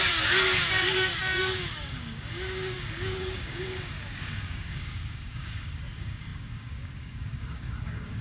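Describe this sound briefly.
Motorcycles rolling past slowly, engines rumbling steadily.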